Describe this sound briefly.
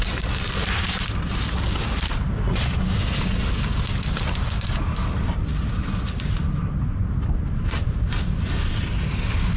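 Blue painter's tape being peeled slowly off a fibreglass boat hull along the edge of a freshly sealed PVC splash rail. It crackles and tears in short spells as it cuts through the sealant bead, over a steady low rumble.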